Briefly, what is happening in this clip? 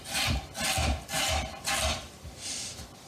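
Chef's knife chopping carrot on a wooden cutting board, dicing it finely.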